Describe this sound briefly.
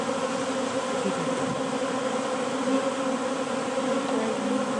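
A swarm of honeybees buzzing in a steady, dense hum.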